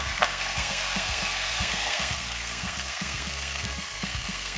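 Chicken pieces sizzling steadily as they sear in hot oil in a frying pan, with a short knock about half a second in.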